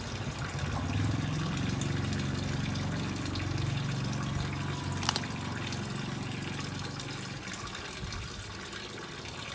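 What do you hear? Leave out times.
Stream of water falling from a pipe outlet into a cement-brick fish pond, splashing steadily into the pond water.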